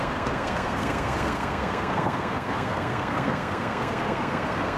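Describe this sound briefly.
Steady rushing outdoor background noise with no distinct events standing out.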